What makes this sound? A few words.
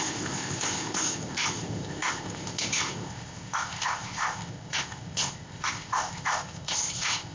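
spatula stirring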